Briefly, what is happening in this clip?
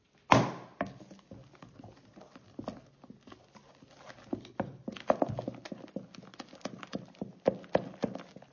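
Wooden stick stirring thick slime in a glass bowl: rapid clicks and knocks of the stick working the mixture against the glass. It comes in long bouts.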